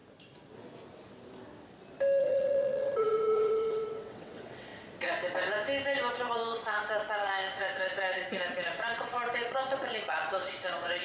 Terminal, Viale Galileo Galilei, Venezia VE, Italia - Venice Marco Polo
Venice Marco Polo Airport: flight announcement for Frankfurt.